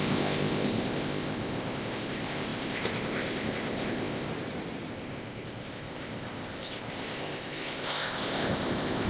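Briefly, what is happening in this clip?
Ocean surf breaking and washing up a beach.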